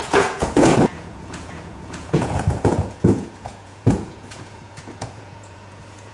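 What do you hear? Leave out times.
The chain reaction of a homemade Rube Goldberg dog feeder: books knocking over one after another on a wooden table.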